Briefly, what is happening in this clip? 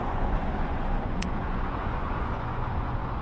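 A train rolling past, its hiss of wheel and rail noise fading as it moves away over a steady low rumble.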